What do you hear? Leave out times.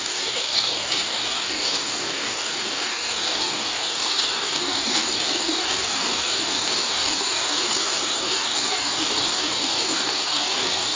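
A shallow, rocky forest stream trickling over stones, slowly growing louder.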